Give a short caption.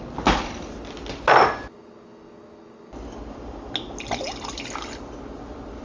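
A few sharp knocks and clinks of glassware.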